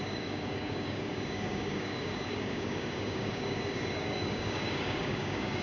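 Twin-screw plastic sheet extruder line running: a steady mechanical hum and hiss with a thin, high, constant whine.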